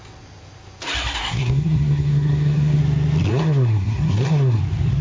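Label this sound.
motorcycle engine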